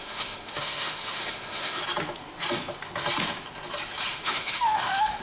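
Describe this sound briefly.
Kittens mewing several times in short high cries.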